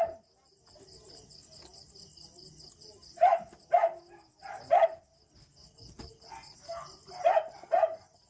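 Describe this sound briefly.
A dog giving short single barks at irregular intervals, about ten in all, over a steady pulsing trill of crickets.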